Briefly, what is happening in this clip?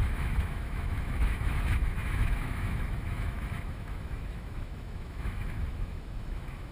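Wind buffeting the microphone.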